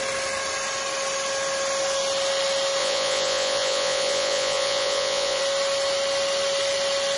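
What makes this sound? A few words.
angle grinder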